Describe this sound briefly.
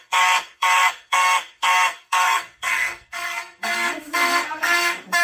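Several fire alarm horns, among them a Federal Signal 450D horn and Simplex horn-strobes, sounding together in march-time code.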